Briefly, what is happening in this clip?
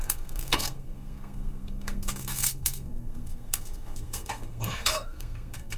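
Kitchen work: scattered clinks and knocks of pots, bowls and metal utensils, irregular and sharp, over a low hum.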